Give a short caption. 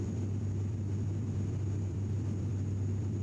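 Steady cabin drone of an ATR 72's Pratt & Whitney PW127 turboprops in flight shortly after takeoff. A strong low propeller hum dominates, over a rough rumble and a faint high whine.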